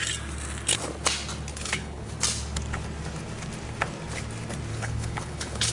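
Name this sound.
footsteps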